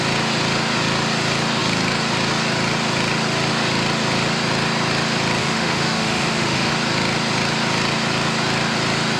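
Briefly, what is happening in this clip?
Petrol-engine pressure washer running steadily under load, its engine drone mixed with the hiss of the water jet.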